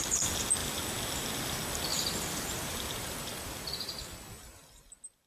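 Water trickling steadily from a pipe into a bird bath, with short, high, thin calls of small birds a few times. The sound fades out near the end.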